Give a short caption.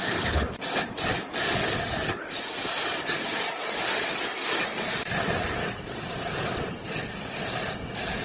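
Wood lathe spinning a glued-up segmented wood blank while a hand-held turning tool cuts into it: a continuous loud scraping, rasping cut.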